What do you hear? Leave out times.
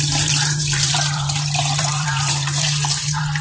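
Kitchen tap water running into a stainless steel sink and splashing in a plastic bowl as produce is rinsed by hand.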